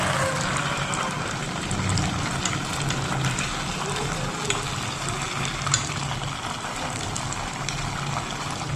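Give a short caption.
Tapioca-filled lumpia wrappers deep-frying in a small pan of hot oil: steady sizzling and crackling, with a few sharp clicks.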